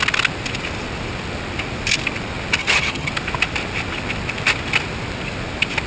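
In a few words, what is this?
metal tools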